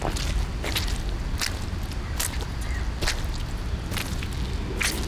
path of seasons, forest edge, piramida - mud walk, cuckoo
Maribor, Slovenia, 28 April